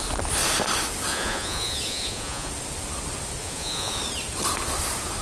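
Footsteps on dry fallen leaves, a few near the start and another about four and a half seconds in. A bird gives three high calls that slide downward, spaced about two seconds apart.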